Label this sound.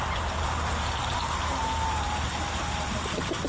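chicken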